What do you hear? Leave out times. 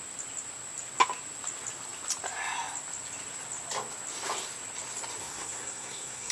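Chickens clucking in the background while a man eats noodles with chopsticks.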